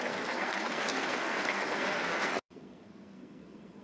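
Tennis crowd applauding after a point, the clapping stopping abruptly about two and a half seconds in and leaving a quieter crowd hush.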